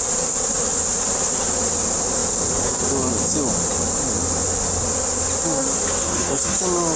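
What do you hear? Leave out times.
Honeybees buzzing around an open wooden hive in a steady hum, with single bees gliding up and down in pitch as they fly past the microphone. A few light knocks come from the wooden cover board being handled.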